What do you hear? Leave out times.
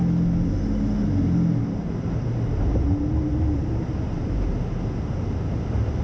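Jeep engine running under load, pulling a stuck pickup out of soft beach sand on a kinetic rope. The engine note rises and falls as the throttle changes, with two brief dips in level.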